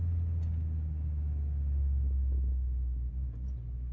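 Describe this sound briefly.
Turbocharged Honda D16Z6 SOHC four-cylinder engine heard from inside the Civic's cabin on the move.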